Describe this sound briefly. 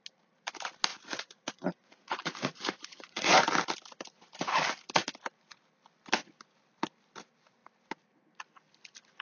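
Bubble wrap being pulled open and unwrapped by hand.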